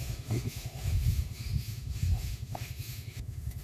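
Rubbing and rustling as radishes are pulled up by hand from the soil, over a steady low rumble.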